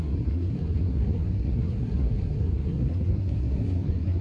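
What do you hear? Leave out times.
Jet airliner cabin noise from a window seat: a steady, deep rumble of the engines and airflow, with a faint steady hum on top.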